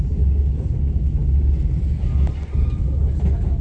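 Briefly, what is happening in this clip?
Passenger train running steadily, heard from inside the carriage: a continuous deep rumble from the running gear and track, with faint clicks and rattles over it.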